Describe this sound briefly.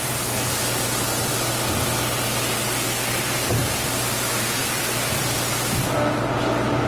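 High-pressure water spraying from a pressure-washer wand onto a wet oriental rug, a dense hiss over a steady low machine hum.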